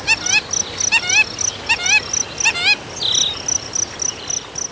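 Nature ambience: an insect chirping steadily at about three chirps a second, with a short, pitched, rising-and-falling call from another animal repeated four times in the first three seconds.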